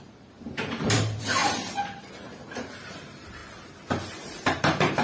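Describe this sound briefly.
Rustling of bedding and several soft bumps as a person climbs onto a bed.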